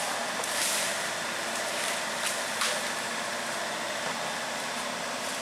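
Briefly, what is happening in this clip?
An excavator's diesel engine running steadily, with a few short sharp crackles over it.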